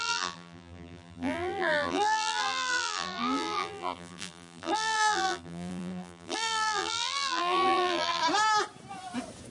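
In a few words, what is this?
goat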